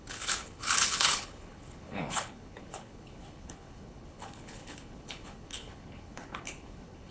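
Crunching bites into toasted garlic bread, several loud crunches in the first second and a half and one more about two seconds in, then quieter chewing with scattered small mouth clicks.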